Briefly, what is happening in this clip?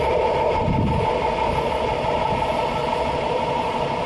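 Freight train moving away along the track, the rumble of its wagons on the rails fading steadily.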